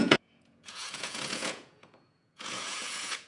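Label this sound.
cordless drill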